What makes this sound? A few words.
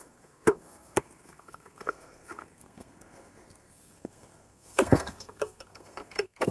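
stump grinder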